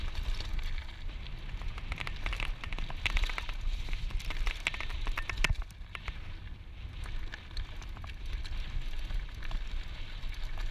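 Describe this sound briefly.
Scott Genius mountain bike riding over dirt singletrack: steady wind buffeting on the camera microphone, with tyre noise and many sharp clicks and rattles from the bike over rough, rocky ground.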